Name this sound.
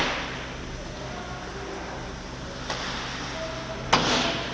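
impact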